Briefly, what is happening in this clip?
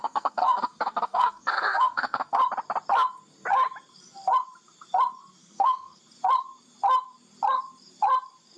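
Barred rail (tikling) calling.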